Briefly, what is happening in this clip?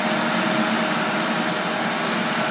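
Kubota SVL75 compact track loader's diesel engine running under load while the machine pushes into and backs out of a mulch pile, its engine note shifting up and down as it works.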